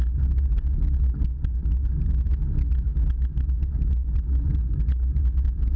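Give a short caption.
Steady, loud low rumble of wind buffeting an action camera's microphone while riding uphill.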